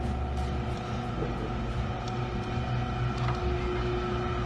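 Drill press running and drilling the corners of a flat aluminium plate, a steady machine hum.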